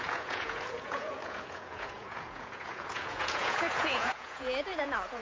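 Audience applauding a snooker shot. The clapping stops about four seconds in, and a voice is heard near the end.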